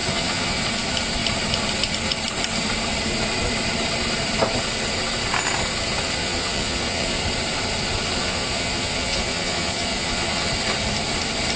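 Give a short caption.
Small lathe running steadily, spinning a carbon fiber cue shaft while a twist drill bit bores into the ferrule end to remove the old ferrule.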